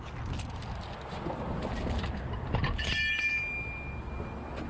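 Heavy tow truck's diesel engine running steadily under rustling handling noise, with a sharp metal clink from the steel recovery rigging about three seconds in that rings on briefly.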